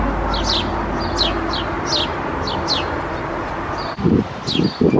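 Small birds chirping, a string of short falling chirps repeated every half second or so over a steady low background hiss. Near the end come a few louder, short low bumps.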